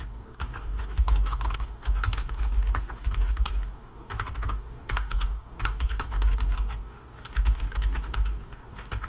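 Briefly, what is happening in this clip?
Computer keyboard typing in irregular bursts of keystrokes with short pauses, a low thudding underneath the clicks.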